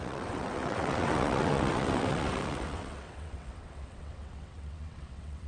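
Pacific Ocean wave breaking and washing up the beach: a surge of surf that builds, peaks about one and a half seconds in and dies away about two and a half seconds in, leaving a lower steady wash of surf.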